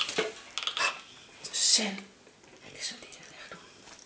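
Soft whispering and quiet voice sounds, with a few small clicks from handling.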